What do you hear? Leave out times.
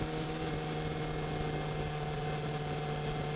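BMW S1000R's inline-four engine accelerating through two quick upshifts.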